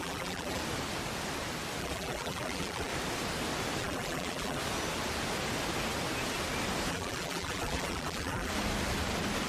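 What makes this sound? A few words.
noise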